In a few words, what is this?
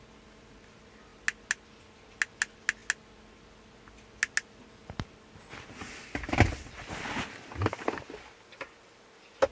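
clicks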